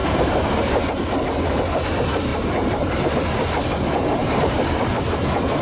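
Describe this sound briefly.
Empty coal hopper wagons of a long freight train rolling past, with a steady clickety-clack of wheels over the rails.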